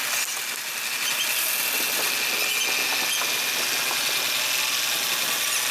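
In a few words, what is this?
truck engine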